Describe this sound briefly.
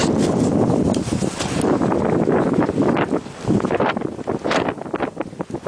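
Strong sandstorm wind buffeting the microphone in gusts.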